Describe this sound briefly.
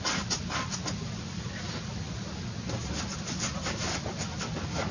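Soft pastel stick scratching across black pastel paper in quick, short overlapping strokes.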